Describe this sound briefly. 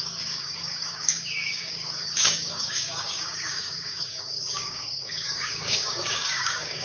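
Outdoor forest ambience: insects droning steadily at a high pitch, with a few short bird chirps and scattered faint clicks.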